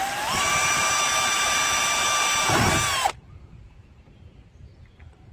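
Power drill boring a mounting hole through the radiator fan shroud: the motor winds up over about a second, runs steady, dips briefly and stops suddenly about three and a half seconds in. The bit runs on through the shroud into the radiator core and punctures the brand-new radiator.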